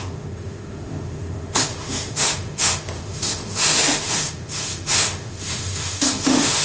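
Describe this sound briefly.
Metal spoon scraping and knocking against the side of a metal pot, with irregular clinks, while stirring rice-flour dumplings in boiling water to keep them from sticking together.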